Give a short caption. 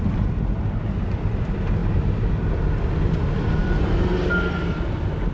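Steady engine and tyre rumble of a car driving on a gravel road, heard from inside the cabin.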